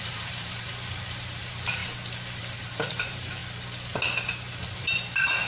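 Vegetable cubes frying in oil in an iron kadai, a steady sizzle. A few light clinks of kitchenware come from about one and a half seconds in, the loudest and most ringing ones near the end.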